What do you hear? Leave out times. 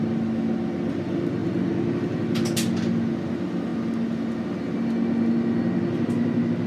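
Interior ride noise of a 2019 Nova Bus LFS Hybrid city bus under way: a steady low rumble of drivetrain and road, with a faint whine rising in pitch as the bus gathers speed.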